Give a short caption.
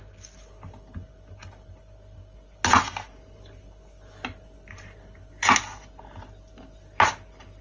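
Chef's knife slicing green chillies on a wooden cutting board.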